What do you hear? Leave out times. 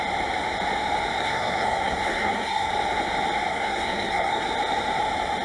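JR West 225-100 series eight-car electric multiple unit passing on the main line.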